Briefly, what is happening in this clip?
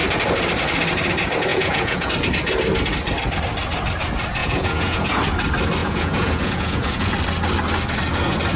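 Diesel engine of a loaded dump truck running with a steady low hum and rhythmic clatter as the truck reverses, heard from the driver's seat.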